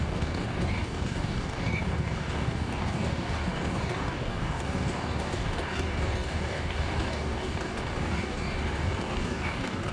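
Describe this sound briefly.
KTM enduro dirt bike's engine running at low, varying revs as it works along a rocky trail, heard from the bike itself.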